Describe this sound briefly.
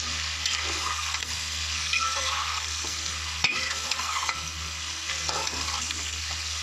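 Chopped mixed vegetables sizzling in oil in a metal pan while a steel spoon stirs and scrapes through them to mix in the freshly added spices.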